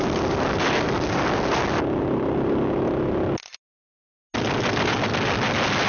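Wind rushing hard over the microphone of a camera on a moving motorcycle, with the bike's engine running steadily underneath. The sound cuts out for about a second midway, then the same riding noise carries on.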